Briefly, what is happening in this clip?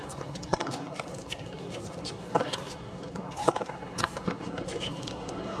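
Tennis rally.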